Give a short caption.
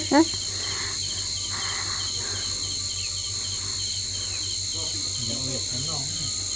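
Steady, high-pitched chorus of insects running on without a break.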